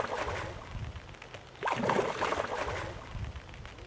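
Water splashing hard at the lake surface close to the bank, twice: one splash already under way and dying off within the first second, then a second one starting about two seconds in and lasting about a second.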